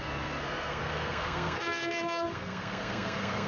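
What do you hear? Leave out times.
Scania V8 truck driving slowly past, its engine sound building as it approaches and fading as it pulls away.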